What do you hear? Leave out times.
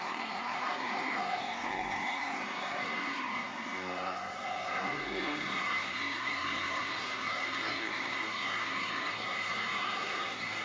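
Ziploc V203 vacuum sealer pump running, drawing the air out of a mason jar through a FoodSaver jar sealer lid and hose.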